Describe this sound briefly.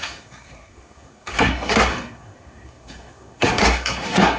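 Several hard plastic clunks as a food processor is handled and closed.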